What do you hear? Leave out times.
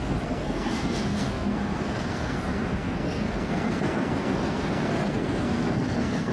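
BNSF double-stack intermodal freight train passing close.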